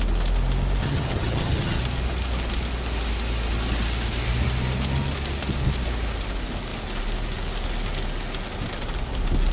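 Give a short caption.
Heavy rain pelting a car's roof and windscreen, heard from inside the car, with a low rumble underneath and scattered small raindrop ticks.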